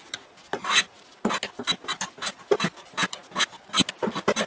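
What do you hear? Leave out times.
Metal hand plane shaving a pine bar held in a wooden jig.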